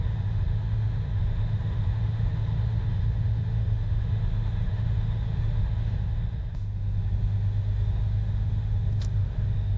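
Praga V3S military truck's air-cooled Tatra diesel engine running steadily at low revs as the truck drives slowly along a dirt trail, heard from inside the cab.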